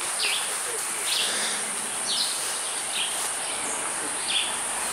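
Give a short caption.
A bird chirping.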